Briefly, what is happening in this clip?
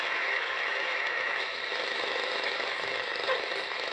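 Shortwave noise and signals from the AEG Telefunken E800/2 receiver's speaker as it is tuned quickly upward across the 17 MHz band.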